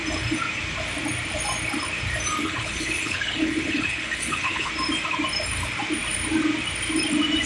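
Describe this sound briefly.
Steady rushing noise of ice plant machinery running, with faint irregular sounds over it.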